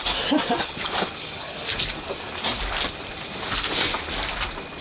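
A small perch being reeled up and pulled out through an ice-fishing hole on a spinning rod: scattered clicks and knocks from the reel and rod handling, with some water splashing and trickling. A short vocal sound comes about half a second in.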